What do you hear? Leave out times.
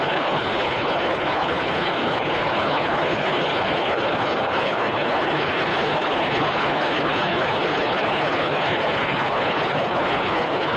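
Steady jet engine noise from an airliner: an even rush with a faint low hum underneath, holding level throughout.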